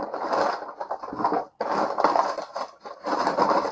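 Rustling and scraping of a baby-wipes pack as a wipe is pulled out, in three stretches with short breaks between.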